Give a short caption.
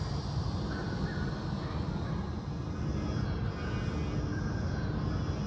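Crows cawing a few times over a steady low background rumble.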